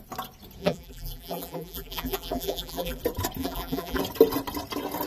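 Glycol coolant mix pouring from a plastic bottle into the plastic expansion tank of an Alde boat central-heating system, trickling and gurgling irregularly as the circuit is topped up towards the max mark.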